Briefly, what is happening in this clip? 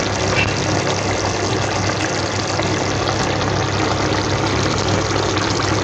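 Watery mushroom gravy bubbling and sizzling steadily in an aluminium kadai.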